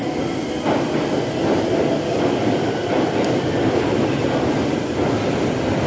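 Keikyu New 1000 series electric train pulling away from the platform, its motors and wheels running louder as it gathers speed.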